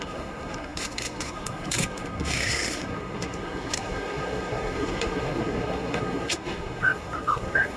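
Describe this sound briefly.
Small brush sweeping fake snow off a wooden toy track, with scattered light clicks and scrapes.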